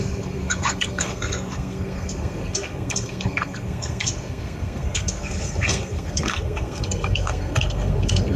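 Eating sounds: irregular sharp clicks and smacks of chewing grilled meat, with chopsticks clicking against a ceramic bowl.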